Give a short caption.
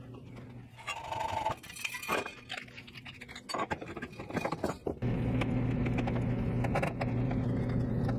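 Metal clinks, knocks and scrapes from working 3/4-inch thin-wall metal conduit by hand, as it is cut, bent and fitted.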